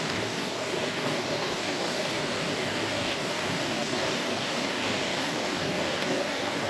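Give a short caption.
Stream water flowing steadily, with a few short sharp sounds standing out now and then.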